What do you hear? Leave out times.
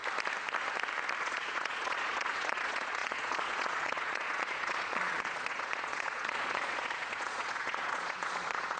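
Audience applause, starting all at once and continuing at a steady level.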